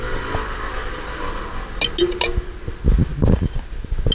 creating the sound by touching the iron strings which tie around the ceramics
18 October 2012, ~17:00